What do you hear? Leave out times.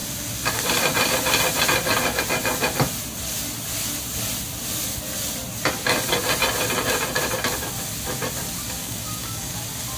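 Bacon and sliced mushrooms sizzling in a non-stick frying pan, with a steady hiss.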